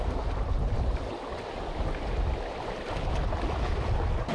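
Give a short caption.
Sea waves washing and splashing among concrete tetrapod breakwater blocks.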